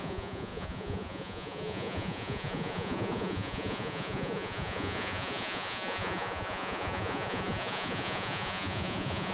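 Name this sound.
sea waves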